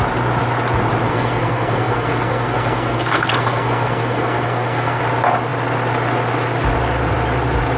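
Ground venison filling sizzling in a pan on the stove as it is stirred, with a few sharp clicks of a utensil against the pan near the middle.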